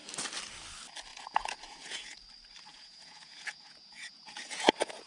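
Close handling noises of hands working with a stone and a plastic box on gravel: crunching and scattered sharp clicks, with one loud knock about four and a half seconds in. A faint steady high tone runs through the second half.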